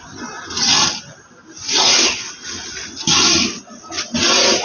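Long-handled metal spatula scraping through a gritty mix of lac and corundum grit in an iron wok, a rasping stroke about once a second, four times. It is the continuous stirring that blends the grit into the lac for a grinding wheel.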